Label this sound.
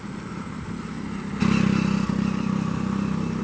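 motorcycle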